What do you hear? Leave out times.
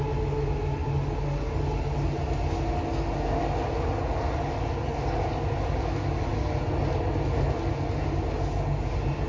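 Dubai Metro Red Line electric train running at speed on elevated track, heard from inside the car: a steady low rumble of wheels on rails, with faint humming tones coming and going above it.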